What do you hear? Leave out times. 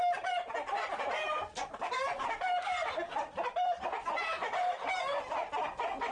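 A barn full of White Plymouth Rock chickens, hens and roosters, clucking and calling over one another in a steady din, with roosters crowing at times.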